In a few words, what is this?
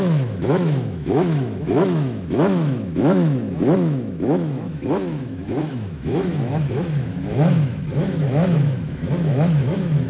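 motorcycle engine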